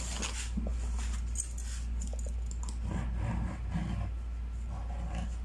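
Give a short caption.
Light clicks and rustles of small sewing tools and paper being picked up and handled.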